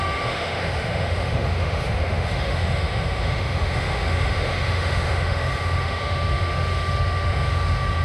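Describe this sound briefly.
Old Case IH 1680 Axial-Flow combine running while harvesting and spreading straw. It makes a steady, even engine drone with a constant high whine over it.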